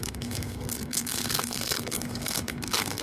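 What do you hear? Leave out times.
Foil-lined trading-card pack wrapper being torn open and crinkled by hand.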